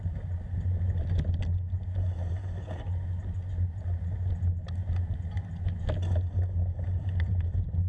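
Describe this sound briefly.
Steady low rumble of a vehicle travelling along a bumpy forest dirt track, heard from an action camera mounted on it, with scattered knocks and rattles over the bumps.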